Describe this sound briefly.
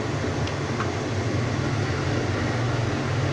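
Steady hum and hiss from the stove burner and the wok of water heating beneath a steaming pan, with a few faint clicks.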